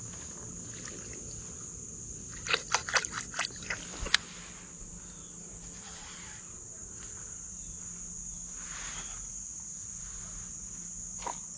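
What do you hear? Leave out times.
Insects droning: one steady, high-pitched, unbroken buzz.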